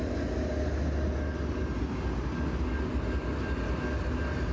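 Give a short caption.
Freight train passing a grade crossing.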